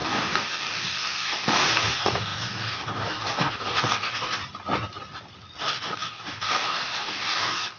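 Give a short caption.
Granular chemical fertilizer poured from a woven plastic sack onto a heap on a plastic tarp: a grainy rush of falling granules in several uneven surges, with the sack's plastic rustling and crinkling between them.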